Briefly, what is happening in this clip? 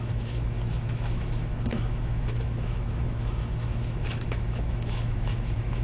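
Baseball trading cards being flipped through by hand, card stock sliding and flicking against card stock in a run of small ticks, with three sharper taps along the way. A steady low hum runs underneath.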